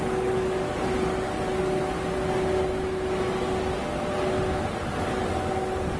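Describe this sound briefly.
EF81 electric locomotive standing with its cooling blowers running: a steady machine hum with a whir and several held tones.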